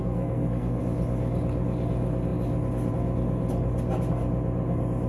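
Steady electrical and mechanical hum of operating-room equipment, made of several even tones, with a few faint clicks.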